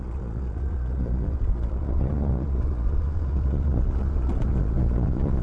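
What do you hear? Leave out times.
Motor scooter riding uphill with a steady low rumble of engine and wind.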